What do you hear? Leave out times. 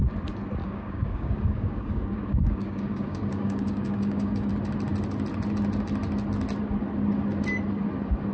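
Panasonic Envio split air conditioner's indoor unit giving short high beeps as it takes commands from the remote.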